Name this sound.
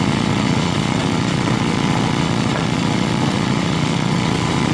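hammer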